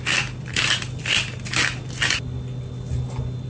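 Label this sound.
spice jar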